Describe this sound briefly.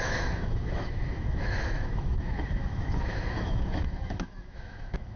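Steady low wind rumble on the microphone.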